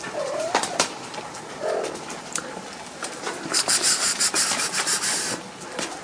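A kitten scampers into leafy undergrowth, rustling and crackling through the plants for about two seconds from about three and a half seconds in. Faint bird cooing and small clicks sit underneath.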